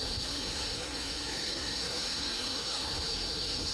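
Steady rushing noise with a sharp click about half a second in and a few fainter clicks after, as small snails are worked open on a boti, a curved iron blade fixed to a wooden board.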